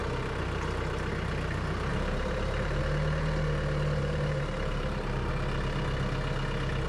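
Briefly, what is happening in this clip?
Branson 3725 tractor's diesel engine running steadily.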